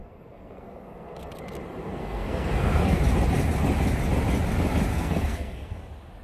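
A train passing through a station at speed: its noise of wheels on rail builds over about three seconds, is loudest for about two and a half seconds, then dies away quickly.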